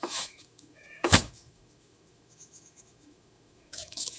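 Pencil on paper: a few brief scratchy strokes, a sharper tap about a second in, and a louder rustle building near the end.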